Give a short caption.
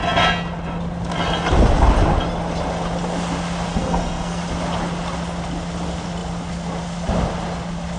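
A long-reach demolition excavator's diesel engine drones steadily while its jaw breaks up a concrete building.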